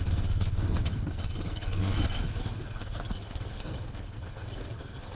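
Motorcycle engine running at low road speed, with road and wind noise over it. It grows gradually quieter.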